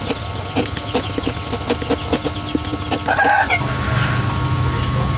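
Small knife scraping and cutting a piece of coconut shell: a run of small sharp clicks and scratches. A brief loud call breaks in about three and a half seconds in.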